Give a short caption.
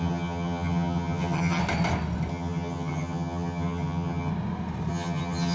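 Hydraulic rock breaker on a Tata Hitachi ZAXIS 220LC excavator hammering rock in spells of rapid blows, over the excavator's diesel engine running steadily under load.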